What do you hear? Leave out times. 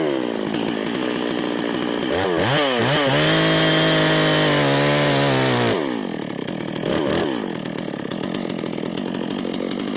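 92 cc two-stroke chainsaw revved up and down a few times.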